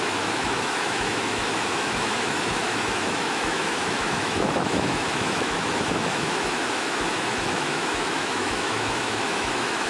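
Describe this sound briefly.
Steady rushing of a fast-flowing river, with wind buffeting the microphone.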